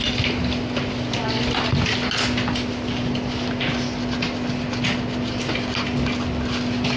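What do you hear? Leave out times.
Scattered clicks and light knocks from a laptop motherboard being handled and worked on by hand on a bench, over a steady low electrical hum.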